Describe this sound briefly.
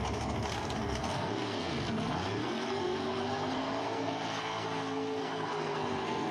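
Mountain-motor Pro Stock drag car's big-block V8 running loud and steady.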